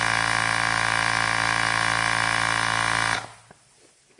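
Cordless portable air inflator's small electric compressor running steadily as it pumps up a bicycle tyre, then shutting off abruptly about three and a half seconds in as the tyre reaches its set pressure of 65.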